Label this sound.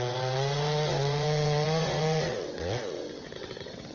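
chainsaw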